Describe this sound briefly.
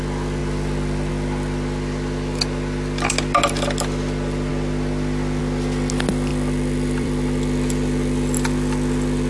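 JL Audio 10W7 10-inch subwoofer, driven by a JL 500/1 amplifier, playing a steady 50 Hz test tone.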